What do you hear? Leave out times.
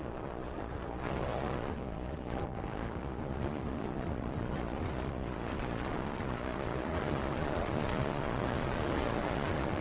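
Wind buffeting the microphone on a moving motorcycle, over the motorcycle's engine running steadily.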